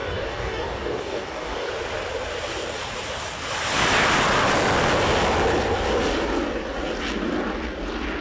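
F-16 fighter jet's engine on its takeoff run, a steady jet noise that becomes much louder about four seconds in as the jet lifts off and passes low and close, then eases slightly as it climbs away.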